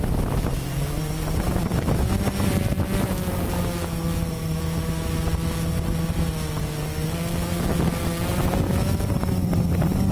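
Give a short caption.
Blade 350 QX quadcopter's brushless motors and propellers humming, heard from the camera on board.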